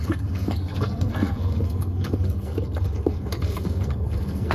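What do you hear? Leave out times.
Two dogs, a corgi and a Labrador, feeding together at one bowl.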